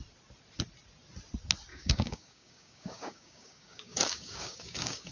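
Handling noise: scattered light clicks and taps with short quiet gaps between them, a little busier about four seconds in.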